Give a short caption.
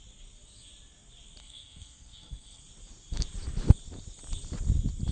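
Crickets chirring steadily in the background.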